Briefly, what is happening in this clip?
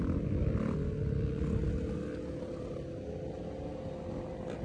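Dirt bike engines running as they ride in a group.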